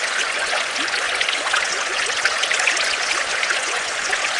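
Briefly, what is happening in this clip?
Steady aquarium bubbling: a continuous stream of small bubbles rising and popping, without pauses.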